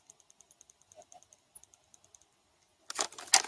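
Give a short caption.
Short bouts of splashing and rod-handling rustle as a small sharpbelly is struck and pulled out of the water on a float rod.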